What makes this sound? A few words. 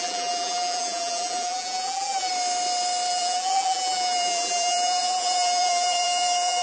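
stone saw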